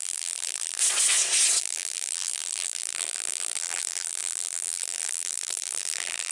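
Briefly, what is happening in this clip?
Compressed-air blow gun hissing as it blows dust out of a kotatsu heater unit's grille: long blasts broken by three brief releases.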